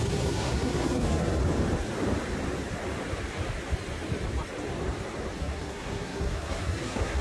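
Wind buffeting the microphone in uneven gusts over the steady rush of surf on a beach.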